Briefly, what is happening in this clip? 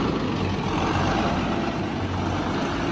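A diesel generator engine running steadily, heard with a workshop's noise.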